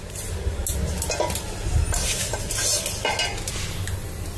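A few light, scattered taps and clinks from a stainless-steel bowl and plate as hands press wheat-flour dough into rolls and set them down on the plate.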